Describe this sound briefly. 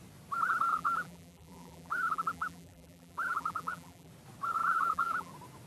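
Female zebra dove (perkutut) calling.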